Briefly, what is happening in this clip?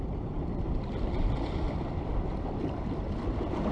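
Sea waves washing in on a rocky shore.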